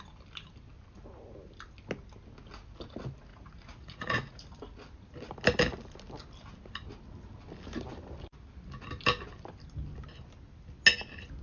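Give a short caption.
Knife and fork clicking and scraping on a ceramic plate while cutting tuna-and-cheese toast, with close chewing and crunching of the toast between the irregular sharp clinks.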